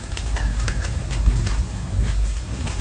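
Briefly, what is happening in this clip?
Light rain falling, with many irregular drops ticking and crackling on surfaces over a low, steady rumble.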